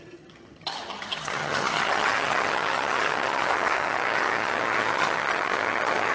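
Audience applauding: after a brief hush it breaks out about a second in, swells over the next second and then carries on steadily.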